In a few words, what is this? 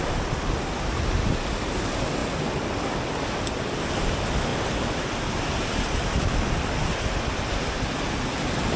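ocean waves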